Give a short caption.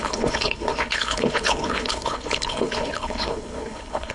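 Close-miked chewing and biting of spicy mutton kosha with rice: wet mouth sounds and many sharp, crunchy clicks.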